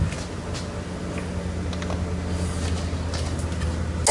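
A steady low hum with faint ticks and rustles of handling, and one sharp click about four seconds in.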